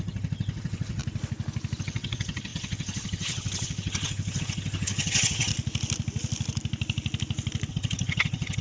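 A small engine running steadily at idle, an even low thudding of about a dozen beats a second, with a high hiss above it that swells briefly about five seconds in.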